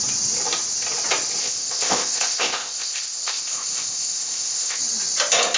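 Steady high-pitched drone of summer insects, with scattered light clicks and knocks and a louder clatter near the end.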